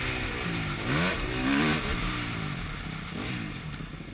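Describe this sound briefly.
Four-stroke KTM motocross bike engine at full race pace, revving up and dropping back again and again as the rider accelerates, shifts and backs off through the corners, with knocks from the bike over the rough track.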